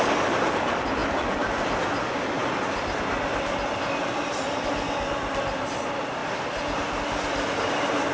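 Double-stack container train's well cars rolling past, a steady noise of steel wheels on the rails.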